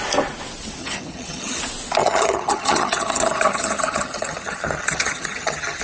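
Boiling water poured from a kettle into a glass mug, a faint steady trickle that starts about one and a half seconds in and stops just before the end.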